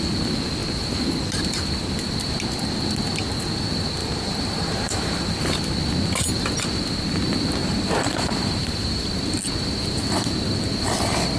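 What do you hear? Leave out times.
Insects trilling steadily on one high note, with scattered light clicks and clinks of cookware as a steaming pot on a camp stove is tended.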